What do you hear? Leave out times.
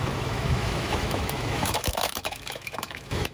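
A car tyre rolling over a plastic toy car-transporter truck and its toy quad bikes, the plastic cracking and snapping in a run of sharp breaks, with the car's engine running low underneath.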